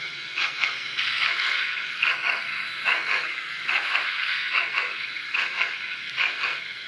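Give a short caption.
Soundtraxx Tsunami sound decoder in a Mantua HO-scale 2-6-6-2T logging locomotive, playing steam exhaust chuffs through the model's small speaker. The chuffs come in a steady, even rhythm over a continuous hiss.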